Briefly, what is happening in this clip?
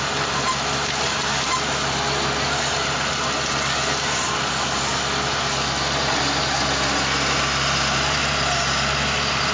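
John Deere forestry forwarder's diesel engine running steadily while its hydraulic loader crane swings and grips brush.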